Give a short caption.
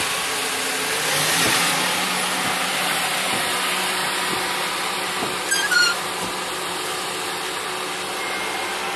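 Windshield wipers of a 2016 Honda Pilot sweeping back and forth over the glass, heard from inside the cabin: a whirring wiper motor that rises and falls with each sweep, with small clicks.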